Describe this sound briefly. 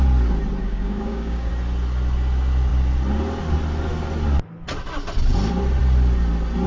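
An edited-in car engine sound: a deep engine running with several quick revs that rise and fall.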